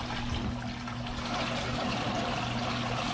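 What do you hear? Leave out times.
Small portable twin-tub washing machine's wash tub churning and sloshing soapy water around a load of clothes.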